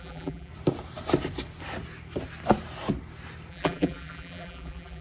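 Cotton-gloved hands handling a cardboard watch box: rubbing and sliding sounds with a string of light knocks and taps, about eight of them, as the box is drawn out of its packaging and set down on a table.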